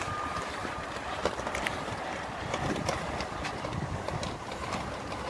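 Outdoor background noise: a steady low rumble and hiss, with a few faint clicks, as a phone records while it is carried along a sidewalk.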